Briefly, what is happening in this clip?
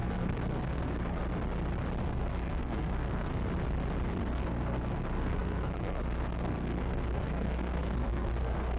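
Loud, steady static hiss with a low hum underneath, unchanging throughout: the noise an analog FPV video receiver's recorder picks up in place of real sound.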